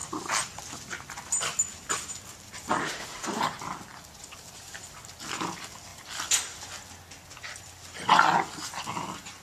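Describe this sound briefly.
A dog barking and whining in short bursts.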